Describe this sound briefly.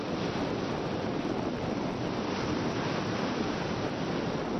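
Steady rush of wind buffeting the microphone over choppy sea and breaking surf.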